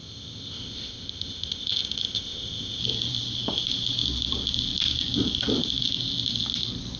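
Rosin (solder flux) sizzling and crackling as it is heated in a small smoke-making heater and boils off as white smoke. It makes a steady hiss with many sharp little pops, starting about one and a half seconds in and stopping about six and a half seconds in.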